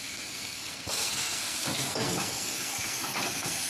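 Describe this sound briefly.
Semi-automatic kitchen towel bundle packing machine running.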